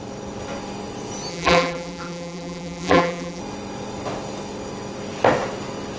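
Chef's knife cutting through a zucchini and knocking on a wooden cutting board: three sharp chops, a second or two apart, with a faint tap just at the start.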